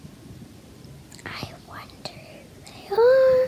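A girl's voice: faint whispering about halfway through, then a short, louder pitched voice sound near the end, held for about half a second, rising slightly before levelling off.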